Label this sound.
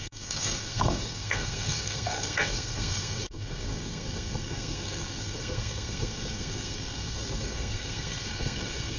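frying food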